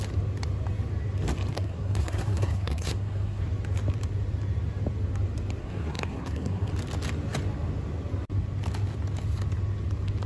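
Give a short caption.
Plastic food packaging crinkling and crackling as it is picked up and handled, over a steady low hum.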